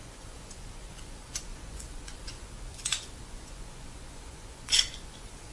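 Metal screwdriver tip clicking and scraping against a Penn Spinfisher 704Z reel body while prying off the round cover over its front screws: a few faint scattered clicks, then a louder click about four and a half seconds in as the cover comes free.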